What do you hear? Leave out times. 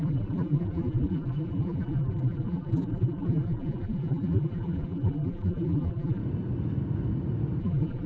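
Steady cabin noise aboard a SpiceJet Boeing 737 in flight: the jet engines and the airflow over the fuselage make a constant low rumble, with a faint steady whine above it.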